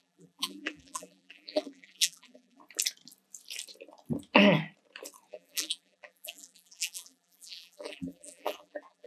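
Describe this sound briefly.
Close-miked mukbang eating: a person biting and chewing sauce-coated sweet and sour chicken legs with rice.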